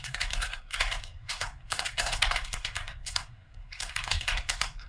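Typing on a computer keyboard: quick runs of keystrokes, with a short pause about three and a half seconds in, over a faint low steady hum.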